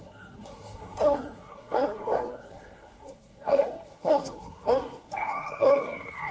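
Dogs barking in a repeated run, roughly one or two barks a second, with a drawn-out whining call near the end.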